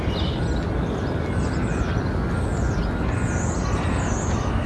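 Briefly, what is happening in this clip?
Small birds chirping in short, repeated calls over a steady low rumble of city traffic.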